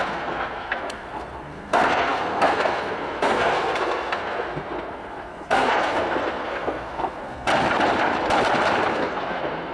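Explosions in a burning building: four loud blasts in two pairs, each going off suddenly and followed by a rumble that fades over a second or two, with a smaller bang between the pairs.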